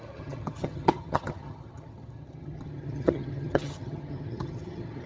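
Tennis ball being struck by rackets and bouncing on a hard court during a rally: a string of sharp pops, the loudest about a second in and about three and a half seconds in, over a steady low hum.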